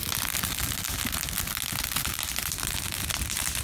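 Wood bonfire crackling, with rapid, irregular sharp pops and snaps.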